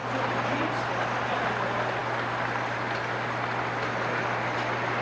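O-scale model passenger train rolling along the layout track: a steady rumble of wheels on rail with a low steady hum underneath.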